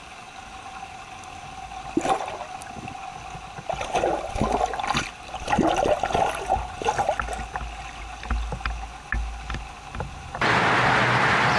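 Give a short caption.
Muffled knocks and sloshing water heard through an underwater camera.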